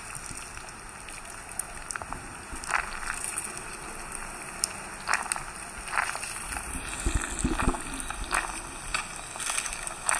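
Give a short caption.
Halved pink grapefruit squeezed and crushed by hand, the pulp squishing wetly with many small irregular crackles and pops.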